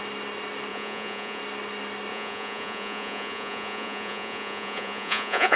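Small hand tools and wires being handled on a workbench: a few faint ticks, then a quick cluster of sharp clicks near the end, over a steady faint electrical hum and hiss.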